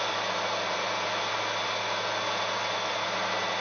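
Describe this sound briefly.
Old valve refacing machine running steadily, its grinding wheel cutting a Mopar 440 valve spun in the motorised chuck, with a steady whine over the grinding noise. The machine is set below 30 degrees, putting a back cut behind the 45-degree seat face to remove the ridge at the edge.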